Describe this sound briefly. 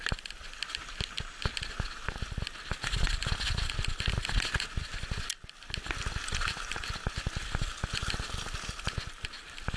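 Mountain bike clattering down a rough singletrack: tyres crunching over dry leaves and stones, with constant rattles and knocks from the bike over the bumps and a low rumble underneath.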